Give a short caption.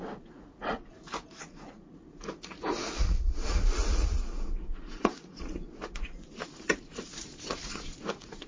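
Close-miked eating sounds of a man chewing shrimp: wet chewing, smacking and small clicks, irregular throughout.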